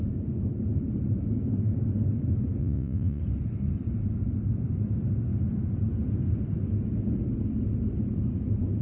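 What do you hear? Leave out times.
Automatic car wash machinery heard from inside the car's cabin: a loud, steady low rumble that holds level throughout.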